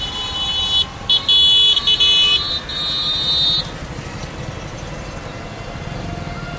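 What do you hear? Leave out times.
Steady road traffic of motorbikes and cars, with short high-pitched horn honks again and again.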